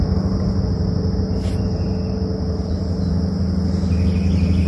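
Insects, crickets, chirring in one continuous high-pitched drone, over a steady low rumble.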